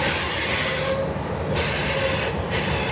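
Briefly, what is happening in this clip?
Loaded coal train of hopper cars rolling past, wheels clattering and squealing on the rails as it runs downhill under braking.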